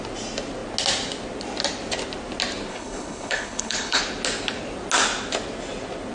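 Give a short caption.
Irregular sharp clicks and taps from a hard clear plastic SSD case being opened and handled.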